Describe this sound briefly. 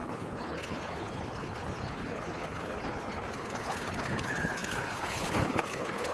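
Radio-control model F7F-3 Tigercat's twin motors and propellers running as it lands and rolls on asphalt, over a steady hiss.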